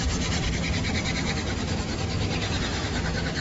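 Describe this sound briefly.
Wooden hand-drill spindle spun back and forth between the palms, grinding into a fireboard cut from a 2x6: a steady dry rubbing of wood on wood from the friction that builds the heat for an ember.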